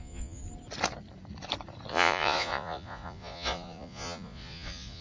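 Fishing tackle being handled: a string of clicks and knocks with a denser scraping rattle about two seconds in.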